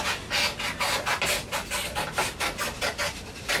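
Scissors cutting a thin strip from a sheet of paper: a faint, quick run of snips, several a second.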